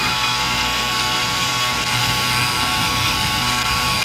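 Corded permanent-makeup tattoo pen buzzing steadily as it is worked over an eyebrow tattoo to take out the old pigment.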